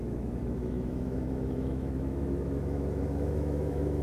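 Yamaha XJ6's inline-four engine running at steady revs while riding, heard from the rider's seat through an open, straight-pipe exhaust.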